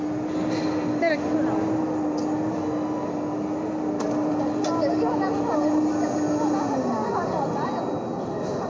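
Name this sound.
machine hum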